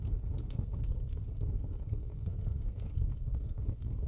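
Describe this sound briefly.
Fire burning, with a steady low rushing noise and frequent sharp crackles and pops.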